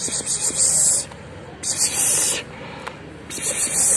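A cat hissing, three breathy hisses of about a second each with short pauses between them.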